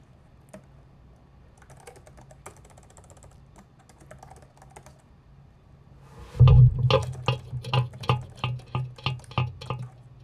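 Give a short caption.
Typing on a computer keyboard: a few scattered keystrokes.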